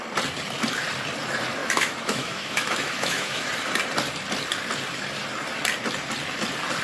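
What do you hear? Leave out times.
Battery-powered motorized booster of a Mattel Cars 3 Florida 500 Speedway toy track whirring steadily, with die-cast toy cars clicking and clattering along the plastic track.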